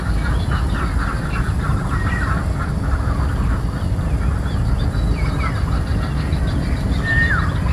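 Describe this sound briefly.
Waterfowl calling.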